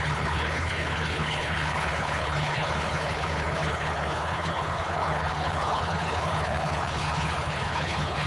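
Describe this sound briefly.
Rice combine harvester running steadily as it cuts the paddy: an even, low engine drone with machinery noise over it that never stops or changes much.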